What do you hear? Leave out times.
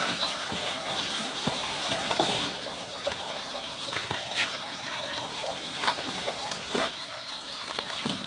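Water trickling and splashing, with many small clicks and knocks throughout.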